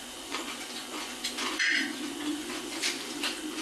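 A metal spoon clinking sharply once against a ceramic dish, with a few faint clicks of handling around it.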